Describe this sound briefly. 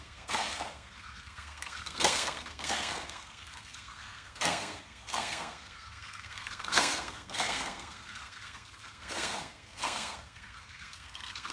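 Hot Wheels Sizzlers battery-powered toy car lapping a long plastic Fat Track loop at full speed.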